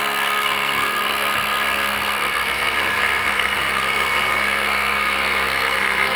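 SDS rotary hammer with a full-carbide-head masonry bit (Diablo Speed Demon) drilling into half-inch steel rebar embedded in a concrete slab: a steady, unbroken motor whine and grinding at one even pitch, with a low chatter underneath, as the bit works on the bar.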